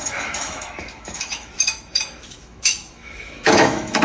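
Metal clicks and clanks of a pipe wrench being adjusted and fitted onto a water heater's brass pressure relief valve, with a louder knock near the end.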